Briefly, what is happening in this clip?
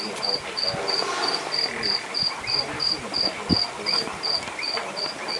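A cricket chirping steadily.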